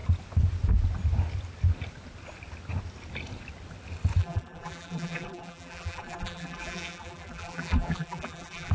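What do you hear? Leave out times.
Small waves slapping and splashing against the hull of a moving kayak, heard as irregular low thuds over a faint water hiss.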